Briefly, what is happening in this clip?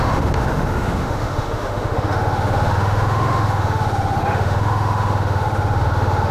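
Small motorcycle engine running at low, steady road speed.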